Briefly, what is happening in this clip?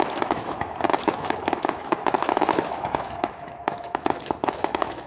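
Aerial fireworks display: a dense run of rapid crackling bangs.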